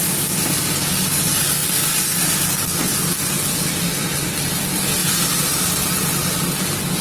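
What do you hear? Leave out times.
Chicken pieces sizzling as they fry in hot oil in a wok, stirred and turned with a silicone spatula, over a steady low hum.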